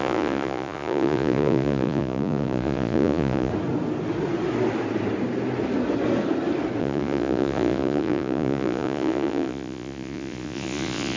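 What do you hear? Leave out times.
A Sonny's tunnel car wash heard from inside the car: cloth brushes and water spray working over the body and windshield in a loud, dense wash of noise.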